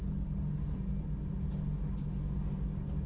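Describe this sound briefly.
Steady low hum and rumble inside a Tejas Express coach as the train rolls slowly out of a station, with a few light clicks.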